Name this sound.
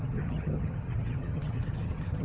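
duck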